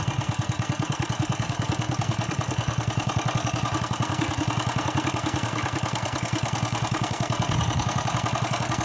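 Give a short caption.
A 1957 Staub PP3B walk-behind tractor's engine running steadily with rapid, even firing pulses.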